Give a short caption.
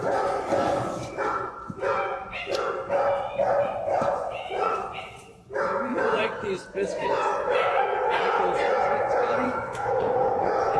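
Shelter dogs barking and yipping in the kennels, nearly continuous and overlapping, with two brief lulls.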